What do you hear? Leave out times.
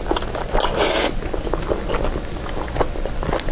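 Close-miked chewing and biting of chewy, gelatinous spicy braised ox foot, heard as a dense run of small mouth clicks with a few louder bites.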